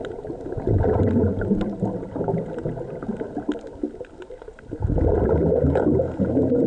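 Scuba regulator exhaust bubbles gurgling underwater, coming in bursts a few seconds apart as a diver breathes out.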